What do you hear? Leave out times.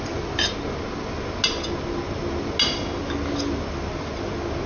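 Steel spoon clinking against a stainless steel bowl while stirring salt into thick lentil paste: about five separate clinks.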